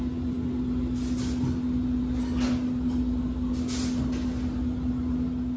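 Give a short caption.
Restaurant kitchen working noise: a steady droning hum over a low rumble, with scattered knocks and clatters.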